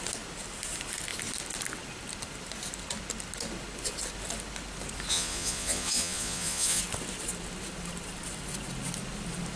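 Scattered small clicks and light rustling as a cassette Walkman's circuit board is handled and pressed into place on its chassis over a plastic sheet. One sharper click comes about six seconds in, and another near the end.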